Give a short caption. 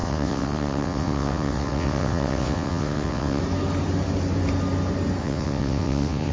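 Liebherr PR 746 crawler dozer's diesel engine running steadily under load, a constant low hum, while the blade pushes earth and rock.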